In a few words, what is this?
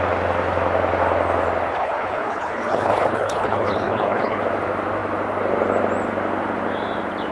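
truck engine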